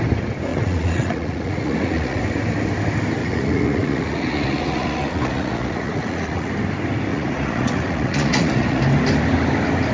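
Cars pulling across a railway level crossing one after another, engines and tyres giving a steady rumble, with a few light clicks about seven and a half to eight and a half seconds in.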